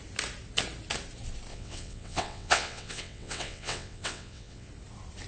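A deck of tarot cards being shuffled by hand: a string of quiet, irregular card clicks and taps.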